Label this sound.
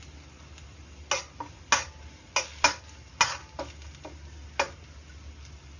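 stir-frying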